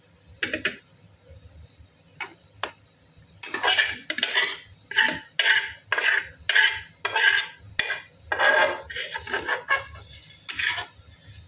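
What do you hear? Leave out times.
A spoon clinking and scraping against cookware in many short strikes, as masala is moved into a mixer-grinder jar.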